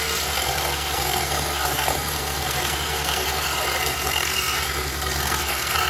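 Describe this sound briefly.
Woodstar SD 16 scroll saw running, its blade reciprocating through a wooden board as the work is fed along a pattern: a steady motor hum with a cutting noise that changes as the board is turned.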